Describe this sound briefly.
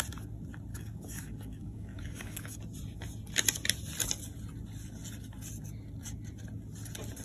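Shiny foil-like origami paper being folded and creased by hand: faint rustling and crinkling.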